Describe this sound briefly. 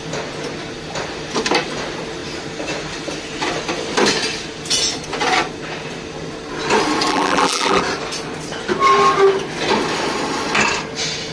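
Electric rebar bending machine running with a faint steady hum while steel bars knock and clank against the machine's bending disc and each other as a bundle is fed in and bent. The clanks come irregularly.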